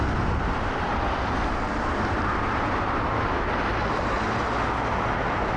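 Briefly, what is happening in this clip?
Fire apparatus sirens, a 2018 Spartan Gladiator fire engine's and a 2007 Ford F-550 brush truck's, wailing up and down and overlapping one another.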